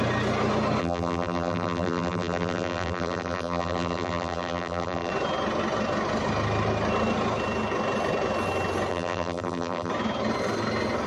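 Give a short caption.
Tractor engine running steadily under the operator's control.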